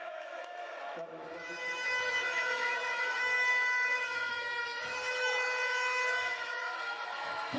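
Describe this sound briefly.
Basketball game sound in an indoor hall: a ball bouncing on the hardwood court.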